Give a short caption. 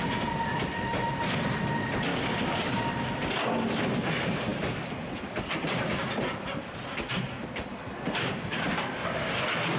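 Container flat wagons of a freight train rolling past, their wheels clattering over the rail joints in irregular knocks.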